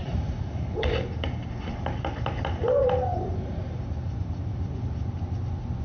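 Small plastic clicks and taps of makeup being handled while blush is put on: one sharp click about half a second in, then a quick run of lighter clicks over the next two seconds, followed by a brief short hum of a voice.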